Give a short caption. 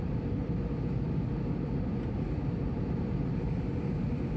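Steady cabin drone of an Airbus A320-214 on approach, heard from a seat over the wing: its CFM56-5B engines and airflow make a constant low rumble with one held hum running through it.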